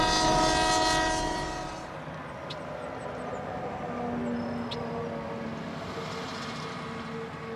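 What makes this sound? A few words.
train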